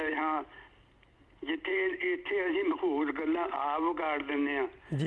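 Speech only: a man talking over a remote call line, the voice thin and cut off above the upper middle range, with a pause of about a second near the start.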